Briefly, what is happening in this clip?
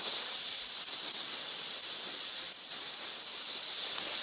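Steady hiss of wind and tyre noise from a bicycle ride on wet city streets, sped up to triple speed.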